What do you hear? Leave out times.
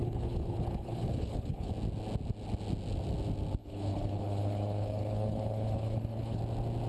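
Motorcycle engine running under way, heard from the rider's seat over wind noise.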